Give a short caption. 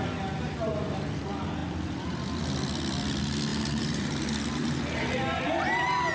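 Several demolition derby cars' engines running loudly together.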